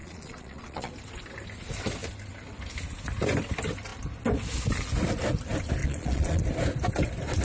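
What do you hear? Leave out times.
Water sloshing and dripping from a cut-open plastic gallon water jug as it is handled, with scattered knocks and crackles of the thin plastic.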